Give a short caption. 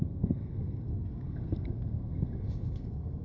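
Wind rumbling on the microphone over open water.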